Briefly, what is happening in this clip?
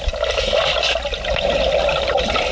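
Scuba regulator exhaust bubbles heard underwater.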